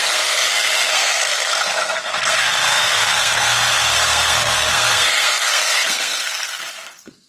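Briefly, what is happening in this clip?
Corded jigsaw cutting a curve through plywood.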